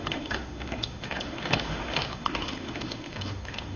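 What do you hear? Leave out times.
Metal clinks, taps and scrapes of a spark plug and a plug wrench being handled and fitted at a motorcycle's V-twin cylinder head. Scattered sharp clicks run throughout.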